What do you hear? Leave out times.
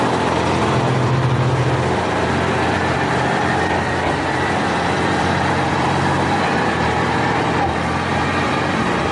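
Diesel railcar engine idling at the platform.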